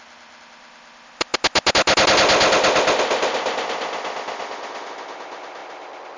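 A .22 pistol shot from a Walther P22, slowed down. About a second in comes a rapid stuttering crackle, then a loud, drawn-out report that fades slowly over several seconds.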